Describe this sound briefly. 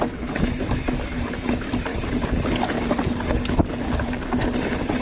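Mountain bike descending a rocky trail: tyres rolling and clattering over rock and the bike rattling, with rapid irregular clicks and knocks over a constant rumble of wind on the microphone.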